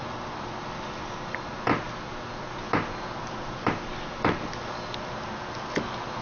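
Sharp clicks and taps from hands pressing sealant tape down onto a metal fan ring flange on a van's sheet-metal roof. There are four distinct clicks about a second apart, then a fainter one, over a faint steady room hum.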